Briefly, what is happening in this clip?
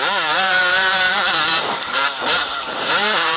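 KTM enduro motorcycle's engine heard close up from a camera mounted on the bike, revving up and easing off again and again as the rider works the throttle and gears along a dirt trail, with frequent short knocks.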